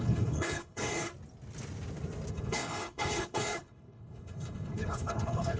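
Bus horn honking five short blasts: two about a second in, then three about three seconds in. Between and under them runs the steady low rumble of the moving bus's engine and tyres on the road.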